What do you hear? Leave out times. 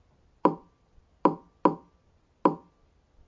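Big-bang V8 engine sound slowed right down, so each firing is heard as a separate sharp bang. There are about eleven bangs, unevenly spaced.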